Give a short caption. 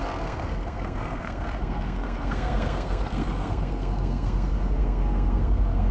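Street traffic.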